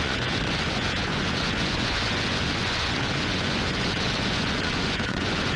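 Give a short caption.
Audio from a microphone inside a Varda Space capsule's structure during atmospheric reentry: a steady rushing hiss with high, steady whining tones.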